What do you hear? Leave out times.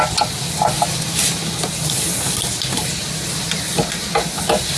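Scattered light clicks, taps and scrapes of a screwdriver and fingers on the screws and small metal housing of a Subaru EA82 cold start air bypass valve, as the housing screws are worked loose.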